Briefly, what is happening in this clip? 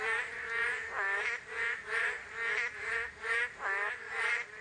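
A breeding-season chorus of Boreal digging frogs (맹꽁이, Kaloula borealis).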